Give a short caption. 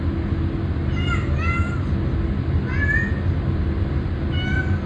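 A cat meowing in three bouts of short calls, the first a quick double, at a closed bedroom door it wants opened. A steady low hum runs underneath.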